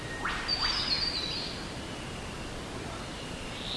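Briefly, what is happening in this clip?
Steady rush of a small waterfall splashing into a rock pool, with birds chirping in short calls over it throughout.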